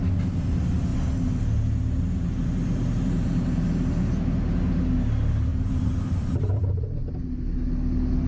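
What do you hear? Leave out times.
JCB 4CX backhoe loader's diesel engine running under hydraulic load as the backhoe arm digs and spreads soil.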